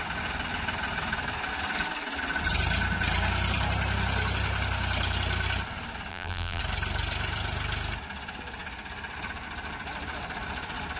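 Diesel tractor engines running, rising twice to a loud full-throttle strain, about three seconds in for around three seconds and again about six and a half seconds in for under two seconds, then dropping back to a steady run. The lead Farmtrac 45 is straining under load to tow a tractor and loaded trolley stuck in mud.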